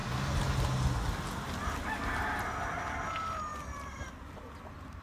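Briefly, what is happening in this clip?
Farm geese honking with chickens clucking, over a low rumble.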